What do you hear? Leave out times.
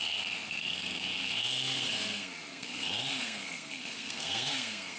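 Gas chainsaw revved over and over.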